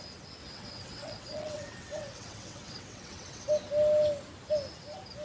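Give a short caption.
Weaver birds at their colony, chirping and chattering faintly in high notes.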